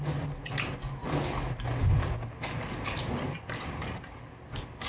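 Eating at a table: irregular small clicks and scrapes of spoons on dishes, with chewing, and one duller knock about two seconds in.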